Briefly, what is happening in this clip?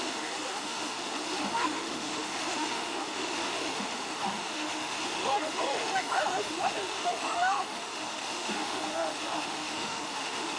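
Large fountain jet spraying and falling back into its basin: a steady rush of water. People's voices talk on and off over it.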